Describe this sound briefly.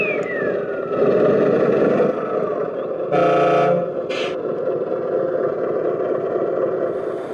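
Radio-controlled scale models at work. First comes a scale MAZ-537 8x8 truck's drive running.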